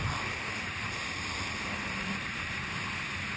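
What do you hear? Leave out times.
Rushing wind noise on a GoPro's microphone during wingsuit flight.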